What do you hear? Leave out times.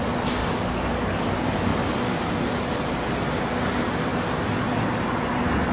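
Street traffic noise.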